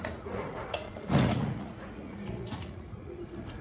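Kitchen shears snipping up a raw chicken's backbone through rib bones: a few sharp clicks and crunches, the loudest about one and a half seconds in, then fainter wet handling.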